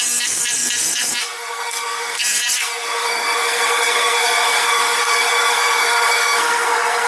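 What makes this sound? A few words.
metal handling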